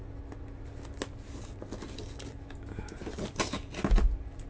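A taped mailing package being picked and torn at by hand: scattered crinkles, rustles and small clicks, growing busier near the end with a low thump about four seconds in.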